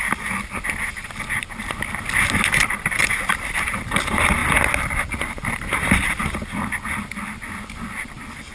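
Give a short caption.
Footsteps and dry grass rustling and brushing against legs and clothing as someone walks through tall dry grass and brush.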